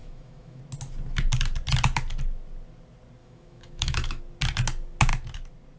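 Typing on a computer keyboard: two short bursts of keystrokes, the first about a second in and the second around four seconds in.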